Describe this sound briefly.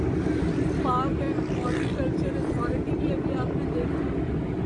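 Steady engine drone and road noise heard from inside a moving vehicle's cabin in city traffic, with a few brief higher-pitched gliding tones now and then.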